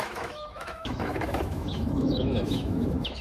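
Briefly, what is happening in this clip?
A few sharp clicks and knocks from hands working on car body and engine-bay parts, with birds chirping in the background.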